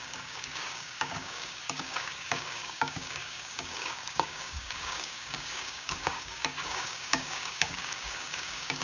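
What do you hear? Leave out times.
Whole crawdads being stir-fried in a hot pan: oil sizzling while the shells and a spatula clatter against the pan in many sharp clicks and knocks.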